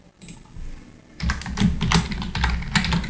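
Typing on a computer keyboard: quiet at first with a couple of faint clicks, then a fast run of keystrokes from about one and a half seconds in.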